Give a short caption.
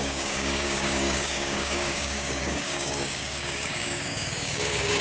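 Pressure washer running steadily: the motor and pump hum under the hiss of the high-pressure water jet spraying onto a car's wheel arch, tyre and side step.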